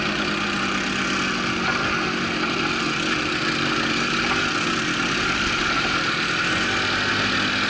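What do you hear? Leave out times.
Quad bike engine running steadily as the bike is ridden along a dirt track, at an even speed with no change in pitch.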